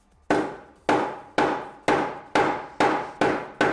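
Steel claw hammer striking a small 3D-printed PETG test slab on a stone board about eight times, in a steady rhythm that quickens a little. Each blow is a sharp knock with a short ring.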